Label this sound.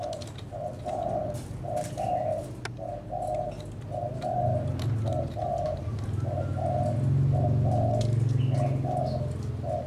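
spotted dove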